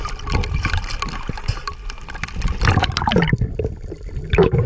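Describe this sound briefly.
Water gurgling and splashing.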